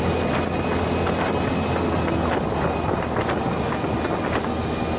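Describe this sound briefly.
Go-kart's small engine running steadily at cruising speed, heard close up with loud road and wind noise.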